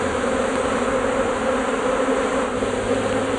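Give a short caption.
A disturbed swarm of honey bees buzzing in a steady, even hum. The swarm is upset at being shaken out and handled.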